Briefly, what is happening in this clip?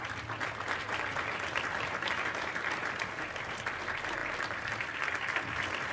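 Audience applauding.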